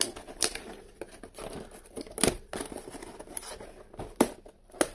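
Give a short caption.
Scissors snipping through clear tape and cardboard tabs on the back of a doll box, with tape tearing and crinkling between the cuts. Irregular sharp clicks.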